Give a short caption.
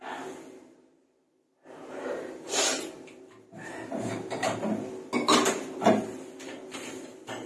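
Clattering, knocking and rustling of objects being handled and moved about, with scattered sharp clicks.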